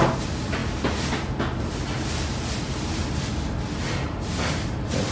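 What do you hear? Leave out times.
Knife, sausage and plate being handled on a stainless-steel counter.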